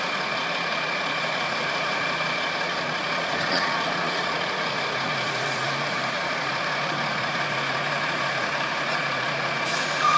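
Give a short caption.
Bobcat skid-steer loader and a dump truck running steadily at work, with a continuous high whine over the engine hum.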